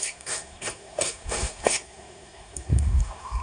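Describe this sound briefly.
A boot treading down a bed of hot embers and ash, with scattered crunches and crackles and a few dull thuds.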